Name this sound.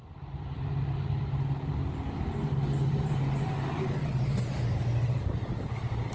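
train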